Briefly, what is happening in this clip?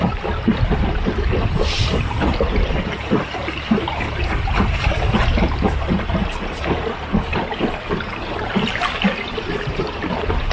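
Water lapping and splashing against the hull of a wooden boat under way, in many small irregular splashes over a steady low rumble.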